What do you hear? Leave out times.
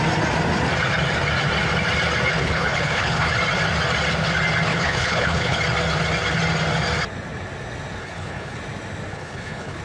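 Diesel engine of a heavy tracked log-carrying machine running under load.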